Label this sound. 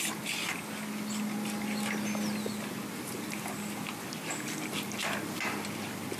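dog chewing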